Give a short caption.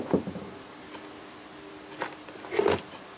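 Items being unpacked from a cardboard box and set down on a wooden desk: scattered light knocks and handling sounds.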